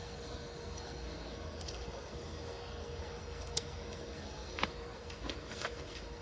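TIG (argon) welding arc held on a steel gas pipe to lay a tack weld: a steady low hum with a faint steady tone. A few light clicks and knocks come near the end as the tack is finished.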